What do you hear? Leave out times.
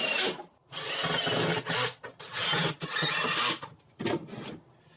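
Cordless drill driving screws into 2x4 lumber in several short runs, the motor winding up and stopping each time.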